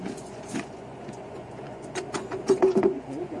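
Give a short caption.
Irregular metallic clicks and clanks of a steel rail clamp being fitted and adjusted on a rail, with a steady engine running underneath and workers' voices at times.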